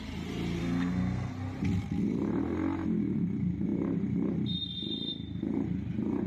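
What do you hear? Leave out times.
Bajaj Kawasaki Caliber 115 motorcycle's small single-cylinder engine running through an aftermarket SC Project-style exhaust.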